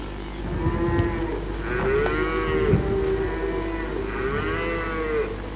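Cows mooing: several long moos that rise and fall in pitch, the two loudest about two and four and a half seconds in.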